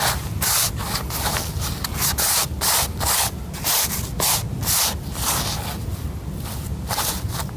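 Dry grass tinder rustling as it is rubbed and rolled between the hands into a bundle: about a dozen short rustling strokes, roughly two a second, then a few fainter ones near the end.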